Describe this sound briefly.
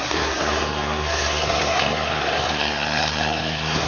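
Tractor engines running steadily, their pitch rising and falling as they rev, with a few brief abrupt breaks.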